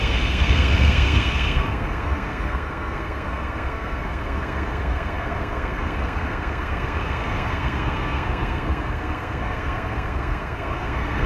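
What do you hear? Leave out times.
Wind rushing over the microphone of a paraglider pilot's camera in gliding flight: a steady low rumble and hiss that swells in gusts several times.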